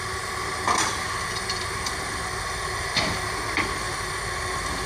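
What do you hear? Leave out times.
A 15-inch-gauge live steam locomotive standing with a steady hiss of steam and scattered light metallic clinks.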